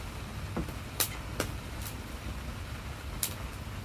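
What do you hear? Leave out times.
Wood campfire crackling.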